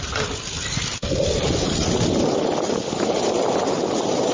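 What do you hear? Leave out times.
BMX bike being ridden and balanced on skatepark concrete.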